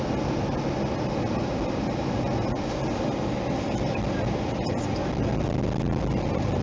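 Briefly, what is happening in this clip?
A car driving at a steady speed, heard from inside the cabin: continuous road and tyre noise with a low engine hum under it.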